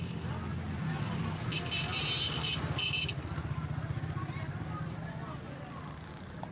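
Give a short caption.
Road traffic.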